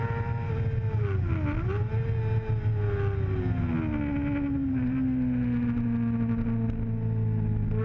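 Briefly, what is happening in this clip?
Racing sport bike's engine heard from an onboard camera at full race pace.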